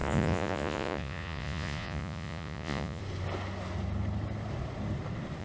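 Mercedes-Benz G-Class driving: tyre and wind noise on a gravel track, which cuts off about a second in. A steady low engine hum follows as the SUV creeps through a water crossing, with one sharp click about three seconds in.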